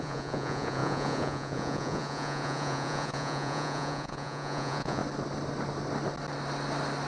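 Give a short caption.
Outboard motor of a small open boat running steadily at cruising speed, a constant low hum under wind buffeting the microphone and water rushing past the hull.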